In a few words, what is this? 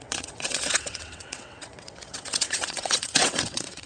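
card pack wrapper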